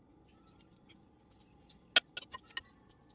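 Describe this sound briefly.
Kitchen handling noise as crab cake mixture is shaped by hand over a glass mixing bowl.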